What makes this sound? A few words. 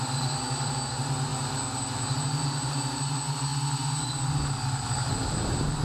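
drone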